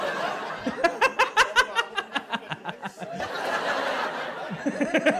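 Laughter in runs of rapid, evenly spaced 'ha-ha' pulses, one run about a second in and another near the end. Steady noise fills the gaps between the runs.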